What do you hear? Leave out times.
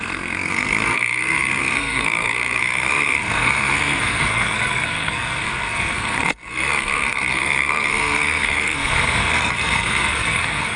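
Racing ATV engine heard close, revving up and down as the throttle opens and closes over the trail, with wind and dirt noise.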